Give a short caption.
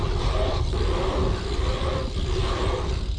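Mountain bike rolling fast around an asphalt pump track.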